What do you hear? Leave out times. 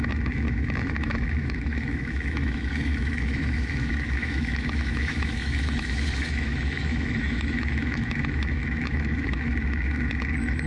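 Wind rushing over the microphone of a bike-mounted camera while riding a bicycle along a concrete bridge path, a steady heavy rumble with tyre-on-pavement noise and scattered small clicks.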